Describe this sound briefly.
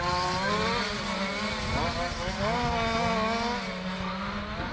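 Several radio-controlled racing cars' small high-revving engines buzzing around the track. Their pitch keeps rising and falling as the cars speed up along the straights and slow for the corners, with two or more engines overlapping.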